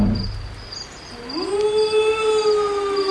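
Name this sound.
howl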